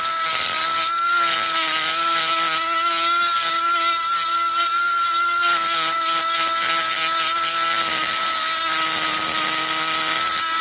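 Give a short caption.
Small handheld rotary tool running at a steady high whine, its spherical burr grinding into a resinous pine knot with a faint rasp. It is fairly quiet throughout.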